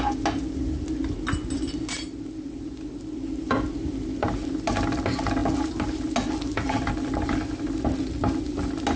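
Crushed shallots, garlic, curry leaves and chilli flakes sizzling in hot coconut oil in a frying pan, with a wooden spatula scraping and tapping across the pan at intervals, more often in the second half. A steady low hum runs underneath.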